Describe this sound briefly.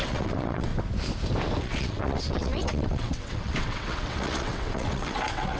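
Steady low rumble of wind and sea on the open deck of a fishing boat in rough water, with scattered knocks and muffled voices now and then.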